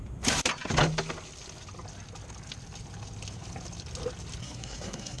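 Liquid running and trickling steadily, with a short loud clatter about half a second in.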